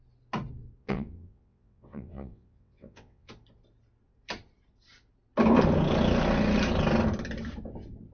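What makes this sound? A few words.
bar clamp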